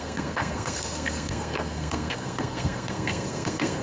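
A football being juggled on the feet: a run of sharp taps, about three or four a second, each one a touch of the ball on the shoe. A low steady hum runs underneath and stops about halfway through.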